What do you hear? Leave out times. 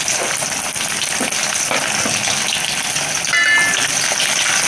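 Masala-coated sardines frying in hot oil in a kadai.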